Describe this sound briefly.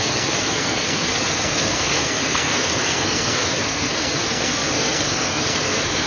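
Steady rush of running water, an even noise that holds unchanged throughout.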